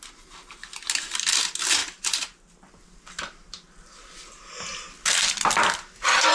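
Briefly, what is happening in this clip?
A pie server scraping and crunching through a baked cheese-and-egg pie, with the baking paper lining the tin crinkling.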